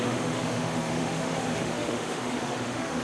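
Steady machine hum: an even rush of noise over a low, unchanging drone.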